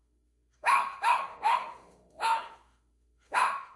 Sound effects > Animals
ANMLDog-Samsung Galaxy Smartphone, CU Cavalier Poodle, Barking Nicholas Judy TDC
A cavalier poodle barking. Performed by Kylie's dog, Umbral. Also useful for a puppy.